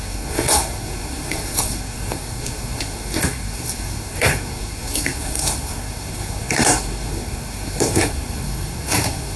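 Foam-bead slime being squeezed and folded by hand in a glass bowl, giving a scattering of short, sharp pops at uneven intervals, with near silence between them.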